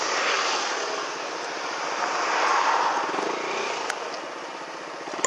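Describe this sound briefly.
Motor scooter riding along a road: steady engine and road noise.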